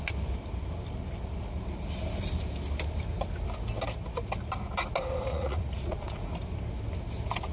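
Scattered clicks and light knocks of takeout food containers and a drink cup being handled, bunched in the middle with one sharp knock about five seconds in, over the steady low hum of a car cabin.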